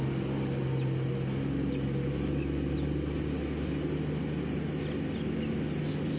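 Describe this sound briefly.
A motor vehicle's engine running steadily close by, a low, even hum.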